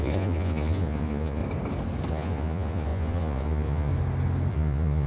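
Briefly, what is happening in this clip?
City street traffic noise: a steady low engine hum.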